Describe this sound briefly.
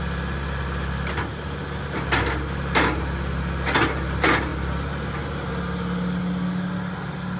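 John Deere 490E crawler excavator's diesel engine running steadily while the boom and bucket are worked.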